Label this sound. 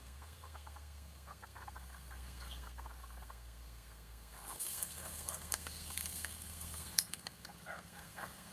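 foliage rustling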